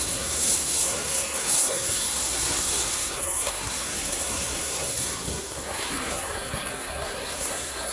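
Steady hiss of an oxy-fuel gas torch flame burning out the oil-clogged muffler of a two-stroke brush cutter. The sound cuts out for a moment near the end.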